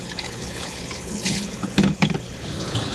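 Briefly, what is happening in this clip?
Kitchen tap running into a plastic bowl in a stainless steel sink as the bowl is rinsed, a steady splashing wash. A few short knocks of the plastic bowl being handled sound over it.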